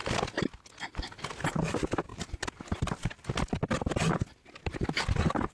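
Wooden shelf boards knocking and clattering as they are handled and fitted into a timber shelf frame: many irregular sharp knocks.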